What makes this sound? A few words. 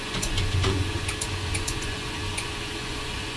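computer keyboard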